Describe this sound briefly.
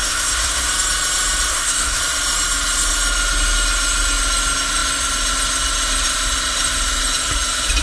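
A wire brush on a power tool running steadily as it scours a quarter-inch crust of burnt food from the inside of a solid aluminum pressure cooker. The motor's pitch sags slightly as it works.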